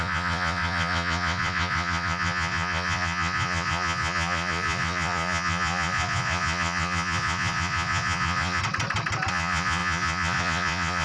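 Single-cylinder diesel engine of a Quick two-wheel hand tractor running steadily at idle, with a rapid, even exhaust beat.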